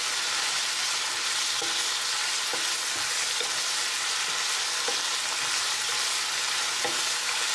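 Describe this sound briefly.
A stir-fry of bean sprouts and mushrooms sizzling steadily in a nonstick frying pan as a wooden spatula turns it, scraping and tapping against the pan at irregular moments over the sizzle.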